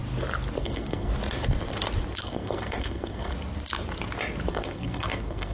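A person chewing a forkful of baked lavash casserole with cheese and sausage close to the microphone: irregular sharp mouth clicks and bites.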